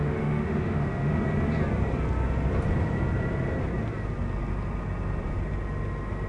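Volvo B12BLE city bus's diesel engine and drivetrain heard from inside the passenger cabin while under way. A low drone carries several whining tones that rise in pitch, shift about one and a half seconds in, and settle to a steadier pitch about four and a half seconds in.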